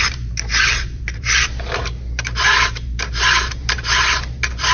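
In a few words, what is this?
chainsaw file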